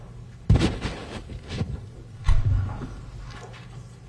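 A sharp knock under a second in, followed by light rustling and a duller thump about halfway through, as a printed exhibit photograph is handled and swapped on a courtroom document camera.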